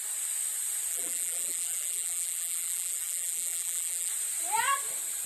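Steady high-pitched chorus of insects, an unbroken shrill hiss, with one short rising call about four and a half seconds in.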